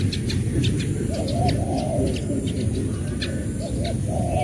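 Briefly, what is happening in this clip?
Spotted dove cooing.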